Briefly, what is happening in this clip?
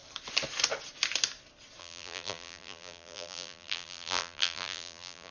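Kraft paper crinkling and rustling in irregular bursts as it is folded, creased and pressed flat by hand.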